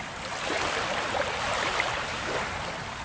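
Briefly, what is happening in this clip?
Sea waves washing onto a beach shoreline.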